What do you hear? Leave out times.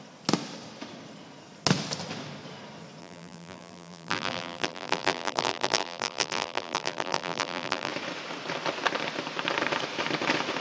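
Aerial firework shells bursting.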